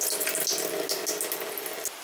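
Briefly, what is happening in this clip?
Kitchen prep sounds: julienned Korean radish strips tossed and mixed in a glass bowl with salt and chili flakes, with scattered short clicks and taps of utensils against the glass.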